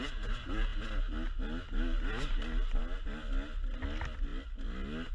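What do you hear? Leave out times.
Enduro dirt bike engine revving up and down over and over as the throttle is opened and closed on a rough trail, heard from the rider's own bike, with a steady low wind rumble on the microphone.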